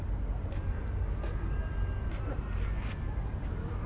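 A steady low outdoor rumble with a few faint clicks and, in the middle, faint thin high sounds in the distance.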